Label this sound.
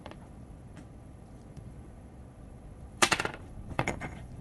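wire cutters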